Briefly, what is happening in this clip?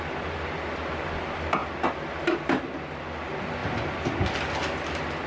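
Sharp knocks and clinks of containers and plastic bins being handled in an open refrigerator.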